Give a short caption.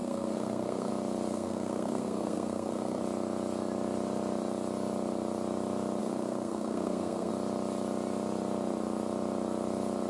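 A motor or engine running steadily, a constant hum that holds the same pitch and level throughout.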